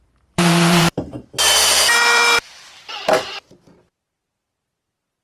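Short snippets of woodworking tool sounds cut together: two brief bursts of a power tool running with a steady whine, each starting and stopping abruptly, then a single sharp knock with a short ring about three seconds in.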